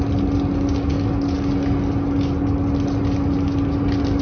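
Lemon-pepper seasoning shaken from a small glass spice jar over a tray of sliced vegetables: faint, irregular pattering of the granules over a steady low hum.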